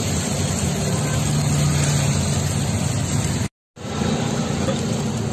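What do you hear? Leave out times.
A steady, loud low rumble with hiss.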